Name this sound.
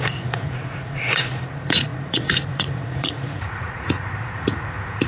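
crow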